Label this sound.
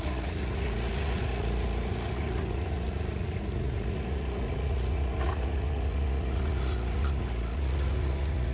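boat engine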